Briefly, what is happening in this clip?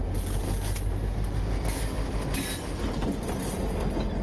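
Diesel-electric road-switcher locomotive rolling slowly past, its engine running with a steady low drone, and its wheels clicking over the rail joints.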